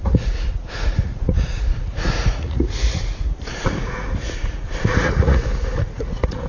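Hard, fast breathing of an exerted shooter close to a chest-mounted microphone, with scattered low knocks and rustle of gear and footsteps.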